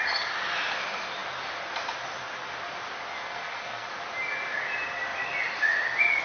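Birds chirping and singing in short whistled phrases, near the start and again past the middle, over a steady background of noise.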